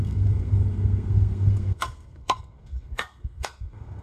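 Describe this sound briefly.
A steel knife knocking against a queen conch shell.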